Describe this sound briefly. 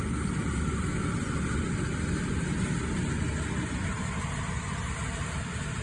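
New Holland TC5.30 combine harvester running steadily while harvesting rice, its engine and threshing machinery making a continuous mechanical hum.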